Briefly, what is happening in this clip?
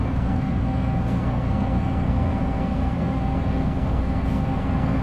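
Scania K270UB bus's five-cylinder diesel engine and drivetrain running at steady road speed, heard inside the cabin from the rear seats, with road rumble.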